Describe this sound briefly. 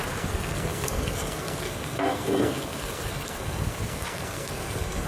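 Tomato puree and onions sizzling in hot oil in a kadai, stirred with a wooden spatula.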